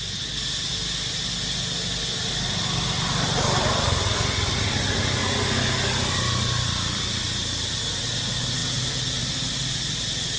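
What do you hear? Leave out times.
Steady high-pitched insect drone.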